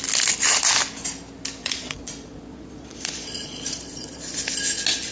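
MRE packaging being handled: a few loud crinkling, tearing rustles about half a second in, then softer rustling and light clicks, with one sharp click near the end.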